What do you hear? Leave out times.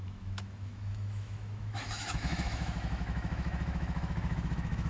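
A few sharp clicks over a low hum.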